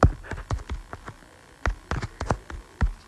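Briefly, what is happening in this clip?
Fingertip taps on an iPad's on-screen keyboard while a search is typed.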